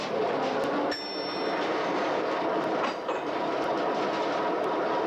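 Streetcar running along its track, heard from inside the car: a steady rumble and rattle of wheels and car body, with a few sharp clicks.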